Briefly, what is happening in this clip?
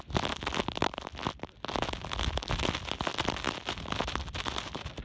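Strong blizzard wind buffeting the microphone: a loud, continuous crackling rumble that surges and briefly drops out with the gusts.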